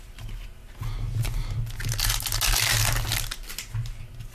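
Hockey card pack wrapper crinkling and tearing in one loud burst of about a second midway, with light clicks and rustles of cards being handled around it.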